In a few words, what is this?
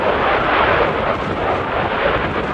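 jet airliner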